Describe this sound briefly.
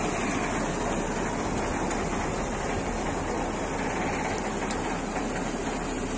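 A flooded Nissan Patrol being towed out of a river and dragged up a muddy bank: a steady rushing, churning noise of water washing around and off the body as it moves, with no break or change in level.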